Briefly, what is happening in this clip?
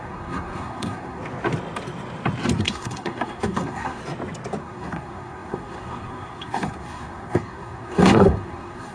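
Hands and tools working the hydraulic boot-lid pump unit loose from its mounting in a car boot: scattered metallic clicks, clinks and knocks.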